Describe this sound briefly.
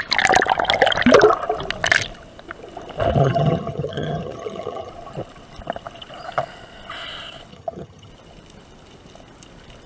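Underwater sound picked up by a camera in its housing during a freedive.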